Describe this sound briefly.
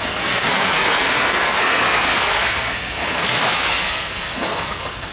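Surf washing up on a sandy beach.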